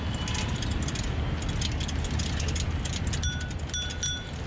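A bicycle bell rung three times in quick succession about three and a half seconds in, over the steady low rumble and light rattling of a bike-share bicycle riding along a paved path.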